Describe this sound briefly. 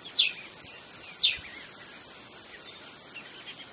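Steady, high-pitched insect chorus droning without a break.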